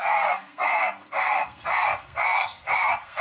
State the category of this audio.
Sound effects > Animals